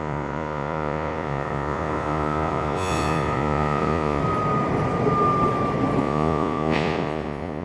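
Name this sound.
tram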